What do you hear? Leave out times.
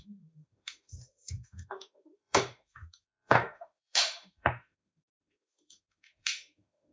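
Plastic clicks and knocks from a light-show drone's frame and LED board being handled and pressed together.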